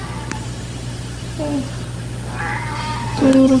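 A high, rising-and-falling meow-like cry about three seconds in, after a shorter lower call, then a louder voice near the end, over a steady low hum.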